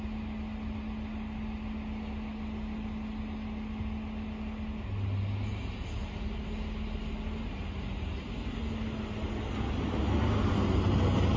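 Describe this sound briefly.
A steady low hum over a low rumble with frequent short thumps.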